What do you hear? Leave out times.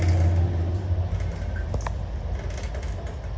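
A towel being rubbed over a small wet animal.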